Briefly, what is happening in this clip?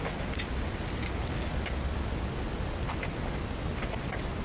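A steady low rumble with about half a dozen short, sharp clicks and taps spaced irregularly.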